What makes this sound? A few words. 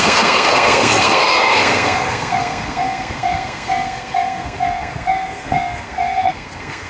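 freight train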